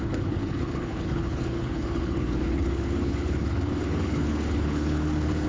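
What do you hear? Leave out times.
Tohatsu outboard motor pulling a water-skier.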